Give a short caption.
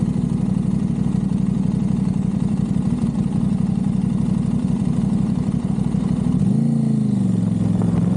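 Aprilia RS660's parallel-twin engine through a Mivv Delta Race exhaust, idling steadily.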